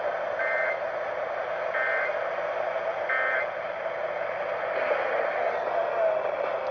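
Eton hand-crank emergency radio tuned to an FM station, playing a steady broadcast hiss with three short two-tone data chirps about 1.4 seconds apart, the pattern of an Emergency Alert System header sent three times. The radio sound cuts off suddenly near the end.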